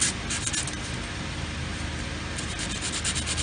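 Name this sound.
sanding stick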